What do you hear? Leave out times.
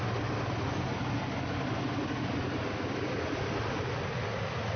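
Pickup truck engine running at a raised idle just after starting, heard from the open engine bay as a steady, loud hum.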